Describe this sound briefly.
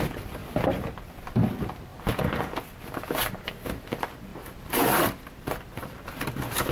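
A mailed package being opened by hand: irregular tearing and crinkling of the packaging in short bursts.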